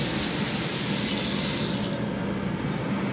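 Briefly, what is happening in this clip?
Tap water running into a bathroom sink.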